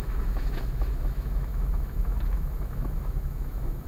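Car cabin noise while driving over a rough, cracked concrete lane: a steady low rumble from the road and engine, with a few faint knocks and rattles.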